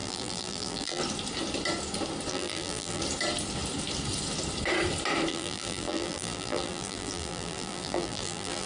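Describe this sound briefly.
Onion, garlic and whole spices sizzling in hot oil in a cooking pot.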